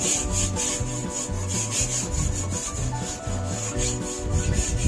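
A hand brush scrubbing back and forth on the rusty sheet metal of a car body's cowl, in quick even strokes about four or five a second.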